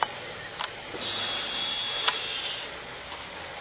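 A soft hiss lasting about a second and a half, with a few light clicks before and during it, over quiet room tone.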